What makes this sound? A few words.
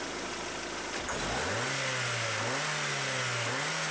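car engine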